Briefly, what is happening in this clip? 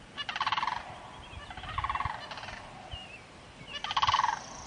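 Sandhill cranes calling.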